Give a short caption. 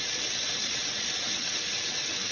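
A steady, even hiss from a DMG DMU 100 monoBLOCK five-axis machining centre, unchanging in level throughout.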